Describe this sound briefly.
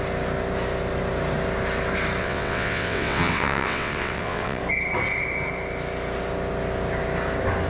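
Ice hockey play heard from a camera on the goal net.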